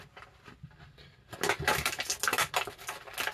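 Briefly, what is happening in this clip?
Action figure packaging being opened and handled by hand: plastic crinkling, rustling and tearing and cardboard scraping, in irregular bursts.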